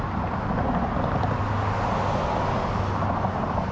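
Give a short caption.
Steady city-street traffic noise: a continuous low rumble and hiss from passing cars.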